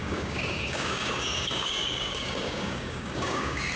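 Badminton rally: rackets hitting the shuttlecock with short, sharp strikes about a second or more apart, and court shoes squeaking briefly on the floor.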